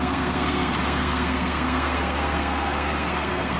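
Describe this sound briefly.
IHI 80VX3 excavator's diesel engine running steadily as it digs.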